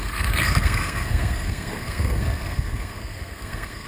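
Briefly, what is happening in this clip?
A kayak running whitewater rapids: rushing water with a low rumble of wind and water on the microphone. Sharp splashes of waves breaking over the boat and against the camera.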